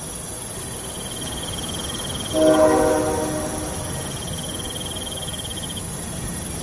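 Crickets or other insects trilling steadily in a high, pulsing chorus. A short low-pitched, horn-like tone sounds about two and a half seconds in and again at the very end.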